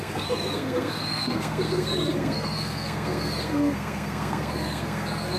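Domestic high-flyer pigeons cooing in a loft, in low, wavering calls. A short high chirp repeats about twice a second, over a steady low hum.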